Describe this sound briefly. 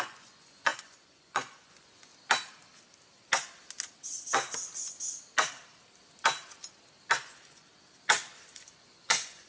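Machete chopping a wooden pole.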